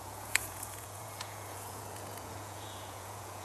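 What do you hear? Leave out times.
Outdoor garden ambience.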